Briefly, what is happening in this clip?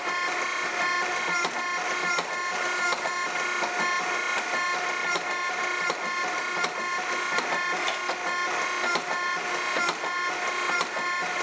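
Hydraulic forging press cycling automatically: the pump whines steadily while the ram strokes down onto a glowing hot bar again and again in a quick, regular rhythm of knocks.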